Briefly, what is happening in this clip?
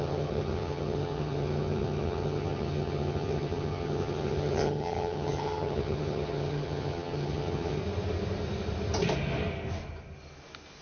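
Old Otis traction elevator car travelling up: a steady hum and rumble of the ride with a few light clicks along the way.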